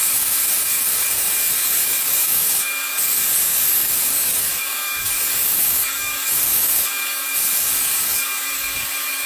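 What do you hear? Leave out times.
Belt grinder running steadily while the cleaver's wooden handle is pressed against the moving belt on the flat platen, sanding it in repeated passes. The sanding hiss breaks off briefly several times as the handle is lifted and repositioned.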